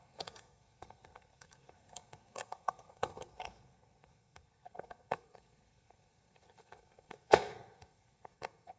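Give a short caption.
Scattered small clicks, taps and rustles of wire being handled and fitted to the terminals of one-way switches mounted on a wooden board.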